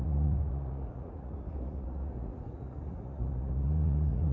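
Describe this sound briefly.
Low-pitched siren on an escort vehicle: two short rising-and-falling whoops.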